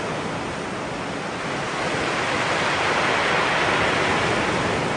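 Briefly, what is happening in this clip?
Ocean surf breaking and washing ashore.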